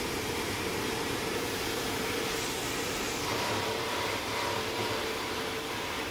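An aluminium–plastic separation line for medicine blister packs running: a steady whirring machinery noise from its crusher, blowers and cyclones, with a faint steady hum.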